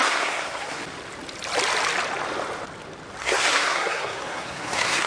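Water rushing in surges that swell and fade about every two seconds, like waves washing.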